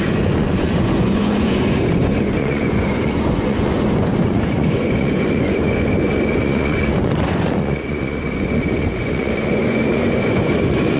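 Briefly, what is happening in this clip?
2007 Triumph Sprint ST 1050's three-cylinder engine under way.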